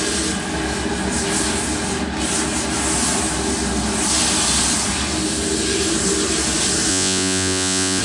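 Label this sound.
shower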